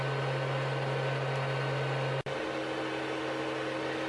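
Creality CR-10 Mini 3D printer's cooling fans humming steadily, with a constant low tone and a hiss, while the heated bed warms up. About two and a half seconds in the sound drops out for an instant, then the hum carries on with a second, higher steady tone added.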